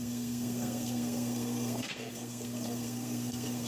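Steady machine hum in a garage workshop, two even tones held throughout over a background hiss, with one sharp knock about two seconds in.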